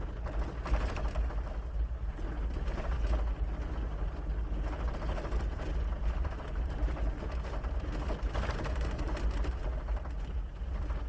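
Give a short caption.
Cab noise of a Jeep Wrangler YJ driving on a rough gravel road, heard from inside the windshield: a steady low rumble of engine and tyres with frequent small knocks and rattles from the bumpy ride.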